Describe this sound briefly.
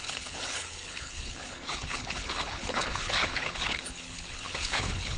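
Mountain bike descending a steep, loose, rutted dirt trail: tyres rolling over dirt and loose rock, with the bike rattling and clicking irregularly over the bumps.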